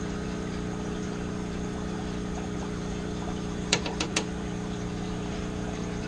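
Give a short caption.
Steady hum of running aquarium equipment.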